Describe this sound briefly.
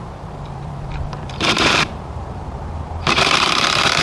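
Cordless drill driving a screw into wood: three short trigger bursts.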